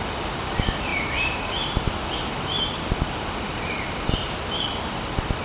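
Small songbirds chirping in short, repeated phrases over a steady outdoor hiss, with faint low knocks in pairs about once a second.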